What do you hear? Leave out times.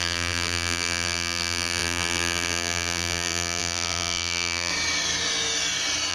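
Table saw with a 10-inch carbide-tipped blade running at speed while a wooden board is ripped along the fence.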